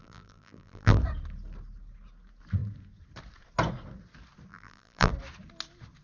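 Heavy thuds and bangs on a pickup truck's metal body, four in all about a second apart. The first, about half a second in, is the loudest and has a low rumbling decay after it.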